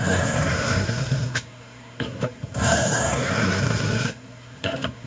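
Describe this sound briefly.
Steel knife blade being stroked across a 300-grit diamond sharpening plate wet with soapy water.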